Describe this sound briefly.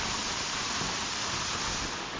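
Waterfall pouring down a rock face into its plunge pool: a steady, unbroken rush of falling and splashing water, heard close up at the base of the fall.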